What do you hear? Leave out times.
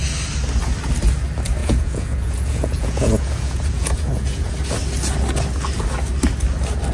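Chow chow puppies scuffling on a wooden deck, their paws and claws tapping on the boards.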